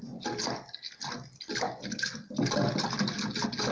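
Whisk beating cornstarch into cold milk in a metal pot: irregular sloshing and splashing strokes with light clicks of the whisk on the pot, busier in the second half.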